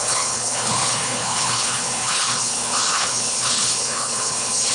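Electric hair clipper buzzing steadily as it cuts hair, the cutting noise swelling with each stroke about every two-thirds of a second.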